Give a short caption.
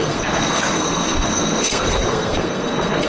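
Rushing water of a river rapid, with insects whining at several steady high pitches.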